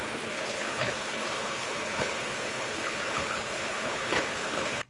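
Handheld electric mixer running steadily, its beaters whisking eggs and powdered sugar in a plastic bowl until the sugar dissolves; it switches off abruptly near the end.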